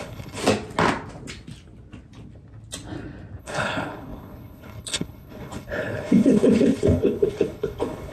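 A few sharp clicks and knocks of food and takeout containers being handled while eating, then a short, indistinct voice about six seconds in.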